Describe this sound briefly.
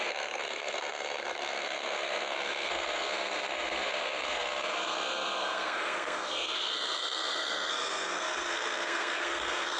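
Radio-controlled toy tractor's drive running steadily with a whir and rattle.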